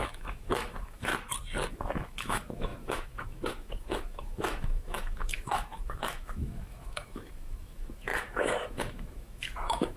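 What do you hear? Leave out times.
Close-miked crunching and chewing of a mouthful of black sesame seeds and passion fruit pulp.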